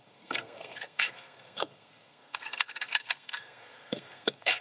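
Metal grill grate rails and screw-on stanchions clinking and knocking together as they are taken apart and set down: a dozen or so sharp, irregular clinks, with a quick run of them about halfway through.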